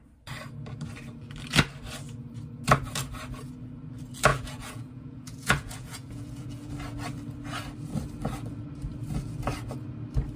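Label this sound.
stirring utensils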